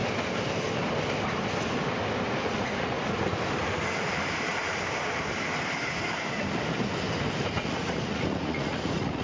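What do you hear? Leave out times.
Class 66 diesel-hauled container freight train passing close by: a steady rumble and clatter of wagon wheels on the rails.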